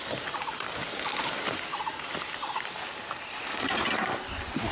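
Clicks, knocks and rattles of a red adaptive trike's wheels and frame as it is pushed over a stony path, with the loudest clatter about four seconds in. Small high chirps run alongside.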